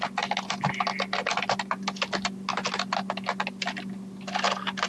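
Typing on a computer keyboard: a quick run of keystrokes for about four seconds, a short pause, then a few more keys near the end. A faint steady hum runs underneath.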